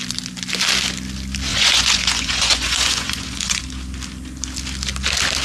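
Footsteps crunching and rustling through dry fallen palmetto fronds and leaf litter, in slow, uneven steps about a second apart.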